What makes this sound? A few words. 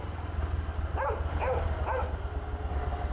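dog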